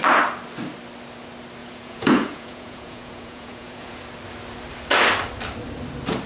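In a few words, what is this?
clay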